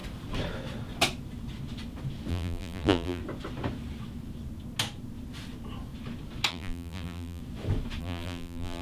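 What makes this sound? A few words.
handling knocks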